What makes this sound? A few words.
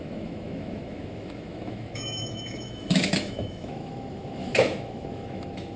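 bicycle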